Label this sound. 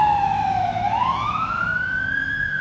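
ambulance siren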